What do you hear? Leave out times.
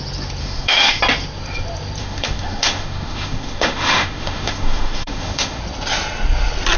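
Kitchen utensils clinking, knocking and scraping against pots and dishes, in irregular strokes, as food is stirred and handled during cooking.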